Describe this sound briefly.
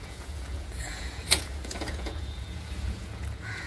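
Steel ladle stirring cubes of petha in sugar syrup boiling in a stainless-steel pot, over a steady low hum.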